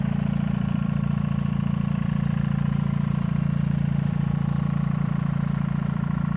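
John Deere 435's two-cylinder two-stroke GM 2-53 diesel engine idling steadily, with an even, rapid pulse.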